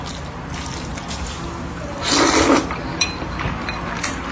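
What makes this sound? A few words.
noodle slurping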